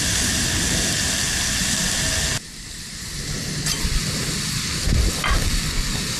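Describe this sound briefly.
Diced onion, garlic and carrots sizzling in a small camping pot over a canister gas stove, with a wooden spatula tapping and scraping the pot as it stirs.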